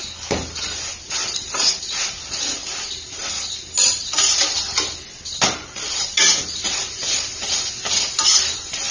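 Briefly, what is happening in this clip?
Flat metal spatula scraping and clinking against an iron kadhai as it spreads oil over a frying paratha and lifts it, with a faint sizzle of hot oil.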